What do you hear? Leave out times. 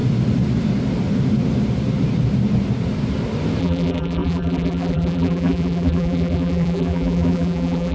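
ALn 668 diesel railcar heard from inside while running at speed: a steady, loud rumble of the diesel engine and the wheels on the rails.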